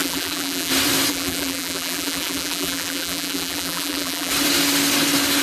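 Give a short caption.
Small electric ice shaver running steadily while shaving ice: a constant motor hum over a broad hiss.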